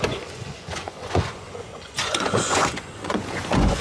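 Handling noise from a camera being moved about and bumped: several sharp knocks and rustles, with a heavy, deep thump a little before the end.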